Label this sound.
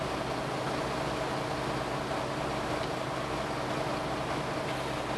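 truck engine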